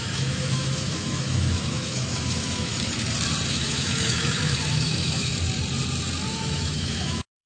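Battery-powered toy train running around a plastic track: a steady small-motor whir with the wheels rattling on the rails. It cuts off abruptly near the end.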